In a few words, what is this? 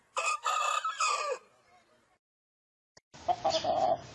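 rooster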